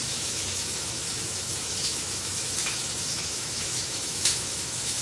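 Water running steadily from a kitchen sink tap, with a few sharp knocks of things being handled in the sink; the loudest knock comes about four and a half seconds in.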